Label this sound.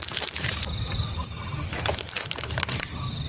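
snack wrapper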